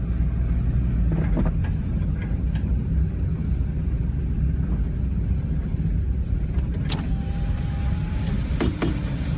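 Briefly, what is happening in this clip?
Steady low rumble of a car driving slowly through floodwater, heard from inside the cabin. A couple of sharp knocks.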